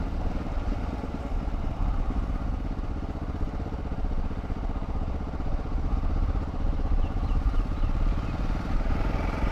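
Yamaha motorcycle's engine running at low town speed, heard from on the bike as a steady low rumble with wind and road noise.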